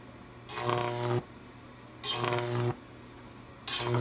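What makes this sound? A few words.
electric arc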